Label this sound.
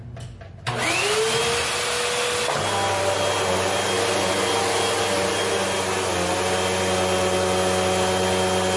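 vacuum cleaner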